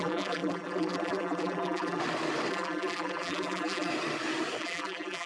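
Countertop blender running on a thick purée of soaked cashews, sweet potato and water, a steady whirring motor and blade noise. About half a second in it turns quieter and duller, then fades gradually as the mixture thickens.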